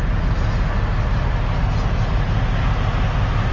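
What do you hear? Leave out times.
Kenworth T800's Caterpillar C15 diesel engine running steadily, heard from inside the cab as the truck pulls slowly through a turn.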